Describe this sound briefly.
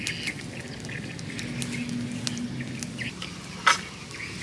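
Birds chirping over the crackle of a small wood fire.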